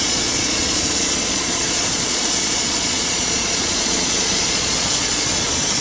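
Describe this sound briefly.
Homemade band sawmill running, its band blade cutting lengthwise through a birch log with a steady hiss.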